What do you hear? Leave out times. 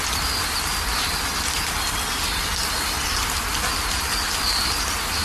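Small indoor tabletop fountain running: water trickling steadily off a cement disc into a bowl of pebbles, a soft even splashing.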